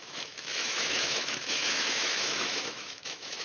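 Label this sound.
tissue paper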